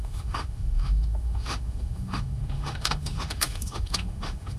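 A person chewing a crispy hash brown close to the microphone: faint, irregular crunches and mouth clicks.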